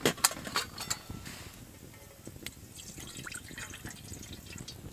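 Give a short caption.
Sharp knocks and clinks of a small metal cooking pot being handled beside a campfire.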